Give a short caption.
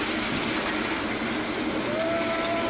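WAP4 electric locomotive and its express coaches approaching, a steady rumble and hiss of the moving train.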